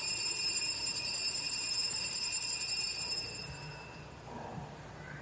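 Altar bells rung at the elevation of the chalice, marking the consecration of the wine. A bright, high, steady ringing that dies away about three and a half seconds in.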